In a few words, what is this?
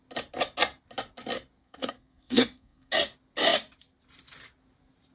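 palette knife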